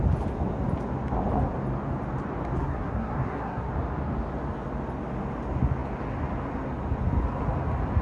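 Steady wash of road traffic from a busy multi-lane street below, cars passing in a continuous rumble.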